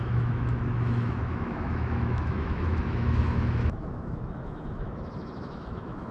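Steady low rumble of distant traffic with a faint hum and hiss; the hiss drops away suddenly about halfway through, leaving a quieter rumble.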